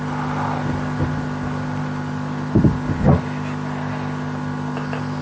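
A sharp click at the start, then two light knocks about two and a half seconds in as small wooden toy-truck parts are handled, over a steady low hum. The hum cuts off near the end.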